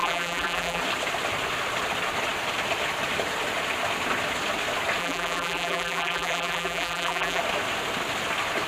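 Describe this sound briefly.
Small stream flowing, a steady, even rush of water.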